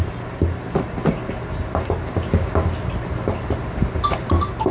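Plastic shrink-wrap crinkling and crackling in irregular snaps as it is pulled off a cardboard smartphone box, with a few soft knocks of the box being handled on a glass counter.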